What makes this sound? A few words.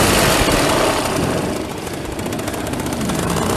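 paramotor engine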